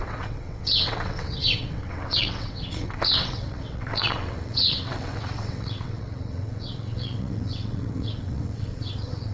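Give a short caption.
A small bird chirping over and over.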